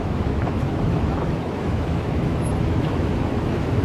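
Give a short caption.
Suzuki Mehran rolling down a loose gravel road, heard from outside the car: a steady rush of tyre and wind noise, with a faint engine hum that comes and goes beneath it.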